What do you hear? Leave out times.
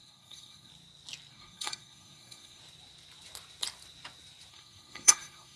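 Someone eating spaghetti close to the microphone.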